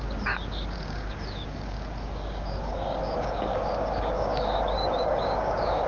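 A bird singing rapid, high chirping and gliding phrases throughout. About halfway in, the rushing noise of a jet aircraft taking off comes in and grows steadily louder.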